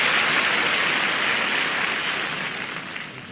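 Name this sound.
crowd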